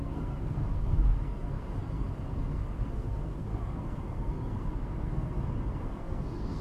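Steady low rumble of a car's engine and tyres at low city speed, heard from inside the cabin by a dashcam. A short hiss comes near the end.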